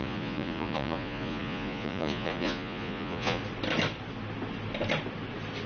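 Powered audio mixer amplifier with a steady low mains hum and hiss, broken by scattered clicks and knocks as the mixers and their cables are handled.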